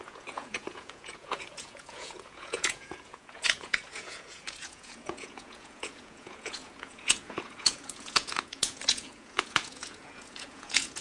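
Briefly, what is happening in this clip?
Close-up crunching and chewing of crispy deep-fried pork, chicharon bulaklak and bagnet: many sharp, irregular crunches in quick succession between wetter chewing.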